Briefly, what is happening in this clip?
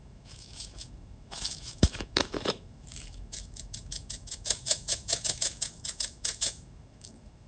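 Small plastic bottles of glitter and sequins tapped and shaken over a tray of slime.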